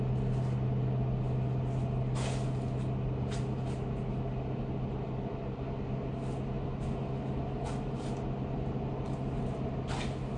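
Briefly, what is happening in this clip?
Blower door fan running steadily while it depressurizes the house for an airtightness test: a continuous low hum with a few steady tones.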